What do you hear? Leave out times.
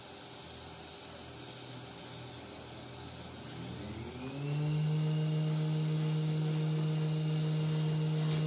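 Compressed-air spray gun hissing as it sprays enamel undercoat.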